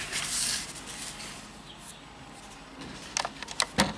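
LEGO plastic bricks being handled and snapped together, a rustling, clicking clatter in the first second. Near the end come a few sharp plastic clicks and one louder knock as pieces are set down on the tabletop.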